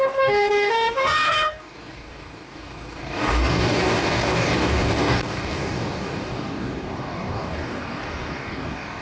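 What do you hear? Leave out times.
A truck's multi-trumpet air horn set (pressure horn) playing tunes: loud horn notes stepping from pitch to pitch, with quick rising slides, in several runs separated by short gaps.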